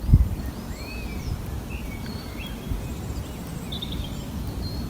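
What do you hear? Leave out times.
Small birds chirping and twittering faintly, over a low rumble.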